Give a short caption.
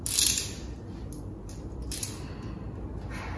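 Hand spray bottle misting water onto car window glass.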